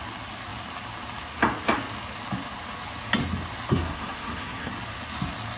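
Wooden spoon stirring chopped apple and shredded red cabbage in an enamelled cast-iron pot, knocking against the pot a few times, over a steady faint sizzle from the pan.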